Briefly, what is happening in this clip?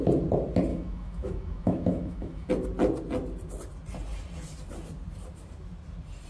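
Hands handling a sneaker box and shoes, rubbing and rustling with scattered knocks.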